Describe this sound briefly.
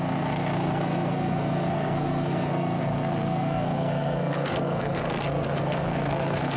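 Motorcycle riding at highway speed: a steady engine drone buried in heavy wind noise on the microphone.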